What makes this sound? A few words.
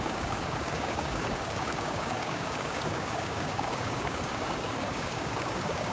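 stream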